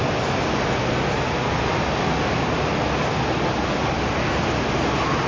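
Steady, even rushing noise with no breaks, like running water or wind on the microphone.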